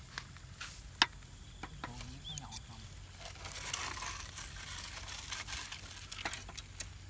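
Knife and fork cutting cooked meat on a wooden cutting board: faint scraping and sawing, with a few light clicks of metal on the board and a longer stretch of scraping about halfway through.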